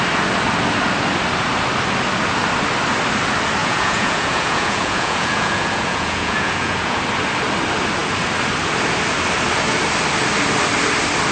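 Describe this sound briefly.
Steady, even rushing background noise with no distinct events, holding at one level throughout.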